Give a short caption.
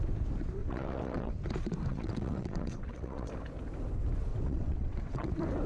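Heavy wind buffeting on the microphone of a camera moving fast down a dirt trail, with several louder bursts of noise from the ride along the way.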